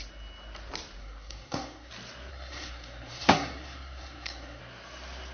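Sheets of cherry wood veneer handled on a stack, with a couple of short knocks as they are lifted and let fall. The sharpest knock comes a little before the middle, over a low steady hum.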